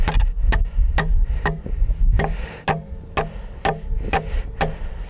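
Hammer blows driving a length of steel rebar through a wooden fence post: about a dozen steady strikes, roughly two a second, each with a short metallic ring.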